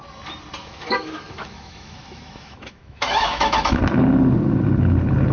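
Dodge Charger Scat Pack's 392 HEMI V8 cold start: after a few faint clicks, the starter cranks and the engine fires about two and a half seconds in, then settles into a loud, steady cold idle.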